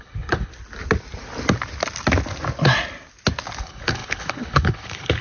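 Rock pick striking a chalky clay wall over and over, about one blow every half second, breaking into the clay.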